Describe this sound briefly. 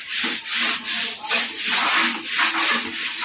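A whiteboard being wiped clean of marker drawing.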